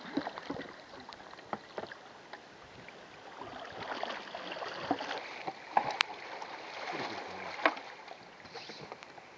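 Single-blade paddle strokes splashing and the river rushing past a solo whitewater open canoe, a Dagger Ocoee, as it runs a small drop. Sharp splashes come through the steady water sound, the loudest about five and a half seconds in and again around eight.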